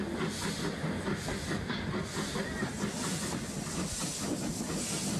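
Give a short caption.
LSWR B4 0-4-0 dock tank engine working a rail-laden bogie bolster wagon.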